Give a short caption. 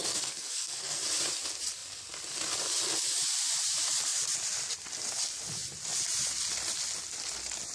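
Salt pouring from a sack into an earthing pit around an earth rod: a steady hiss of grains landing on the salt and soil.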